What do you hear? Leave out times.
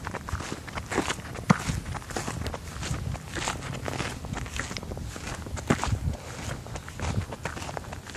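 Footsteps of a person walking, an irregular run of scuffs and knocks.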